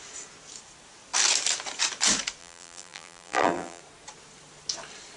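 Handling noise from a microphone shock mount: several short bursts of clicks and light clattering knocks as it is turned over in the hands and set down on a desk.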